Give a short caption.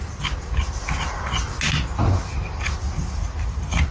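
Scattered light clicks and taps of chainsaw parts and hand tools being handled while the saw is taken apart.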